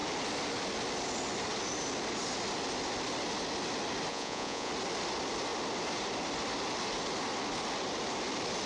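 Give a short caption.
Electric locomotive horn (WAP-4E) sounds two blasts.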